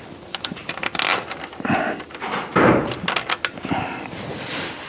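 Light clicks and scrapes of a bolt and nut being fitted by hand to the lower mount of a bicycle rear rack strut, with two louder scrapes, one a little before a second in and one about halfway through.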